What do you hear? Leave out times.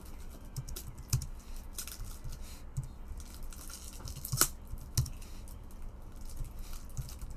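Irregular light clicks and taps of typing on a computer keyboard.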